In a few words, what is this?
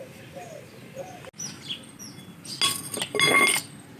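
birds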